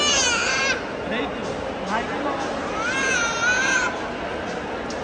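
A baby crying: two long, high wailing cries, one at the start and one about two and a half seconds in, over the general chatter of a crowd.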